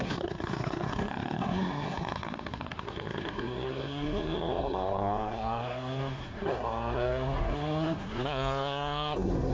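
Two-stroke racing kart engine revving and pulling away, its pitch climbing steadily, dropping back sharply twice and climbing again. Near the end a kart engine idles steadily.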